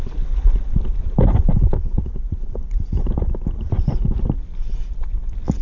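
Wind buffeting the camera microphone: a steady low rumble with many irregular thumps and knocks.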